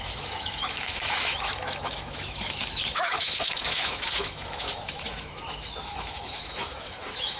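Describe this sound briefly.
A dog running laps on bare dirt.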